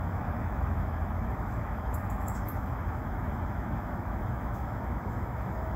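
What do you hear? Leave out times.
Steady low rumble and hiss.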